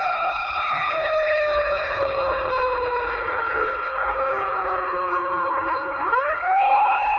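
A siren wailing: a long, slow falling tone, overlapped by a second falling tone, then a quick rise about six seconds in that levels off into a steady high tone.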